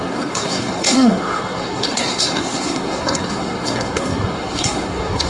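A metal spoon clicking and scraping on a plate while someone chews noodles: a handful of light, scattered clicks, the sharpest about a second in.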